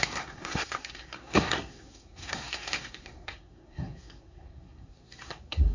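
Plastic mailer bag and paper wrapping crinkling and rustling as a paper-wrapped roll of fiberglass cloth is pulled out, then a quieter pause and a low thump near the end.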